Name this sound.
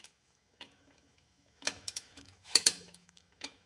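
torque wrench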